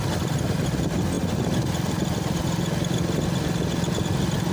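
Motorcycle engine running steadily while riding along the road, a continuous low hum with no change in speed.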